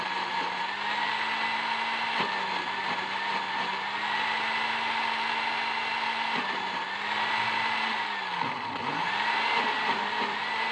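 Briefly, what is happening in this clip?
Electric kitchen blender running, grinding shallots, garlic, candlenut, turmeric and tomato with a little water into a spice paste.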